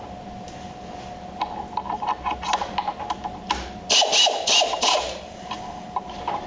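Metal clicks and clinks of a carbide face-mill tool holder being handled and fitted up into a CNC milling machine's spindle, with a short burst of clattering about three and a half seconds in. A steady hum runs underneath.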